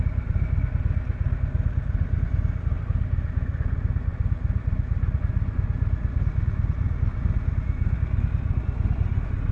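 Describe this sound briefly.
Harley-Davidson Road King's air-cooled V-twin engine running steadily while riding.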